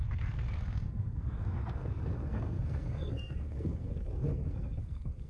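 Wind buffeting an action camera's microphone on open water, a heavy steady low rumble, with a few faint small knocks as a caught bass is handled and released over the side of the kayak. The rumble eases a little near the end.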